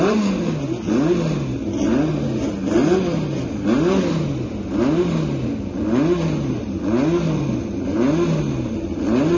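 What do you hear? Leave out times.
Chevron B25 Formula 2 racing car's engine running on the spot.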